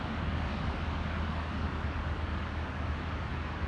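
Freeway traffic making a steady rushing noise with a constant low rumble underneath.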